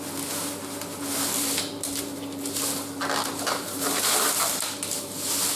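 Handling sounds of a folding camp cot being put together by hand: its fabric rustling and its poles scraping, with a burst of rustling a little past halfway and a sharp click just after it, over a steady low hum.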